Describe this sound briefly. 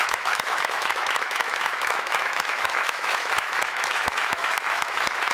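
Audience applauding.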